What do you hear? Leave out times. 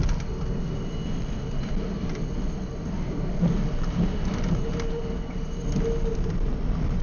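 Interior of an R42 subway car in motion: a loud, steady rumble of steel wheels on the rails, with clicks over rail joints and a couple of short squeals.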